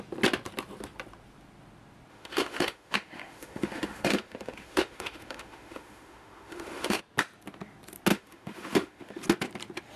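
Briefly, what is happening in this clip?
Plastic video cases being handled: irregular sharp clicks and clacks, a dozen or more loud ones, as the cases are picked up, knocked together and put down.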